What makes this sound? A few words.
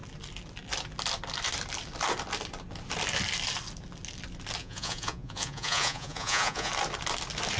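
foil wrapper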